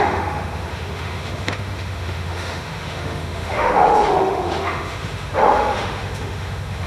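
Nova Scotia duck tolling retriever vocalizing in excitement: three loud outbursts, each about a second long or less, near the start, about halfway and again shortly after, over a steady low hum.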